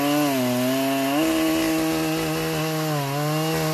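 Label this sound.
chainsaw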